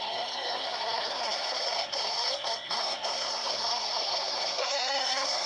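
Sound-fitted OO gauge model diesel locomotive: the decoder's diesel engine sound runs steadily with a high whine that slowly rises. It cuts out for a moment several times, and gives a short horn note about four and a half seconds in.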